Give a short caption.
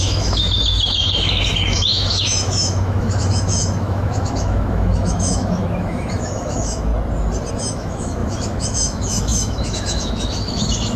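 Birds chirping and calling.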